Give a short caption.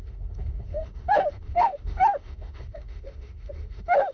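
Large dog whining and yipping in short, high cries, about five loud ones with fainter whimpers between: excited, wanting to play with another dog outside.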